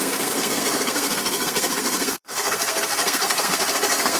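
Toy trains running on plastic track: a steady whirring motor with a fast, fine rattle of gears and wheels. The sound cuts out for a moment about halfway through, then carries on the same.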